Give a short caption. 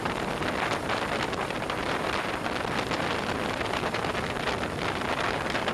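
Yamaha DY-45 boat running fast: a steady engine drone over the rush of the wake and wind.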